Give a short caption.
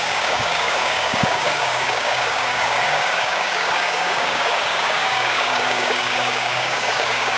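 Steady rushing and splashing of moving water in a swimming pool.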